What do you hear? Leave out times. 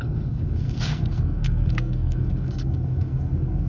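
Car engine and road rumble heard from inside the cabin of a moving car: a steady low drone, with a few faint clicks and rattles.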